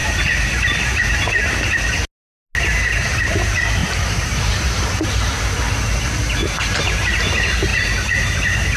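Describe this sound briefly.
Forest ambience: a steady, fast-pulsing high chirring that runs throughout, over a low background hum.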